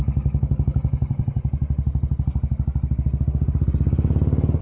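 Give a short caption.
Royal Enfield motorcycle engine running while riding, with an even, fast thumping beat.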